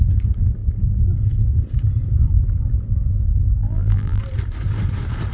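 Wind buffeting the microphone with a steady low rumble. From about three and a half seconds in, a plastic sheet rustles and crackles as it is handled, with a few short high chirps.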